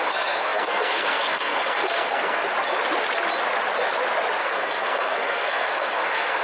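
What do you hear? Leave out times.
Shallow river water flowing over stones.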